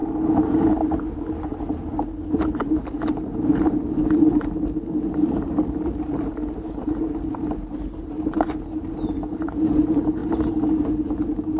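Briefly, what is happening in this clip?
Mountain bike rolling fast down a dirt singletrack: a steady rolling and wind rumble, with frequent sharp clicks and rattles from the bike as it goes over bumps and roots.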